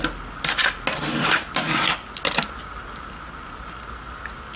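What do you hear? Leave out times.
Origami paper being creased.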